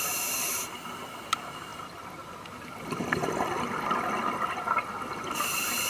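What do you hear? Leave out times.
Scuba diver breathing through a regulator underwater.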